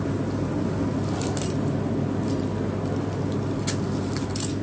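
A few light clicks and taps of a hand cutter against a wooden board as puff pastry is cut into strips, over a steady low hum.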